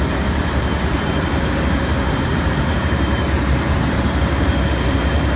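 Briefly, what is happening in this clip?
Diesel engine of a track construction machine running steadily, a deep, even low hum.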